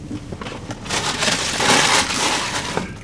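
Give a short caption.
Crunching bites into a hard nacho-cheese taco shell and chewing.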